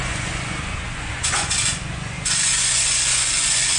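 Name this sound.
hand winch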